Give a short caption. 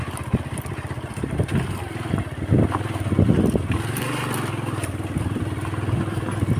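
Motorcycle running along a rough gravel and dirt road, with constant jolts and rattles over the loose stones.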